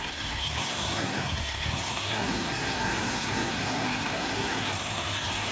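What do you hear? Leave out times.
New Holland 3230 tractor's diesel engine working under heavy load, pulling a loaded trailer up a sandy slope hard enough to lift the front wheels.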